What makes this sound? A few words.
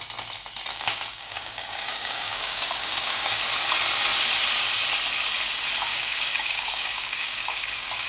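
frying food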